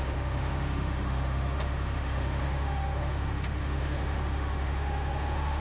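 Massey Ferguson 135 Multi-Power tractor's three-cylinder diesel engine running steadily under way in high gear.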